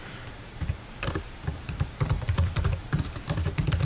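Typing on a computer keyboard: a quick, irregular run of key clicks beginning about a second in.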